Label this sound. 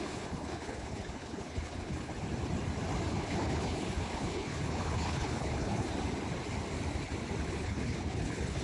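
sea waves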